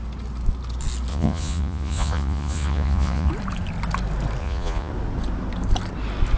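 Reeds and brush rustling, with scattered sharp crackles and clicks, as someone moves along a stream bank, over a steady low rumble on the microphone.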